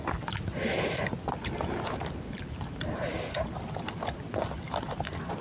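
Close-miked chewing of a mouthful of rice and eel sambal, with small wet mouth clicks, and two short rustles as fingers work the food on a banana leaf.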